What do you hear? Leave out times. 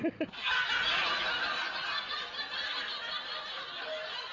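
A man laughing: a long breathy, wheezing laugh.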